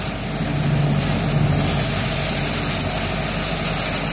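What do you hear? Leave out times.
ODB 650 trailer-mounted leaf vacuum running steadily, its engine and fan pulling raked leaves up the intake hose and blowing them into the truck box.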